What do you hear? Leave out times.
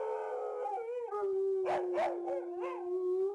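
A black-and-tan hound and a speckled heeler howling.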